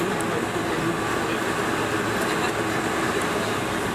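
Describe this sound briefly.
Steady cabin noise inside a Boeing 747-400 rolling along the taxiway after landing: the engines running at idle over the rumble of the wheels. Passengers talk in the background.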